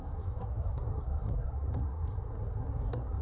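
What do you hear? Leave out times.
Lock pick and tension wrench working the pins of a brass deadbolt, with scattered light clicks at irregular intervals over a steady low rumble.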